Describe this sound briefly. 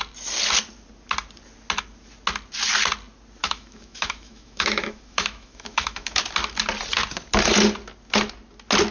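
Computer keyboards and a mouse played as a percussion groove.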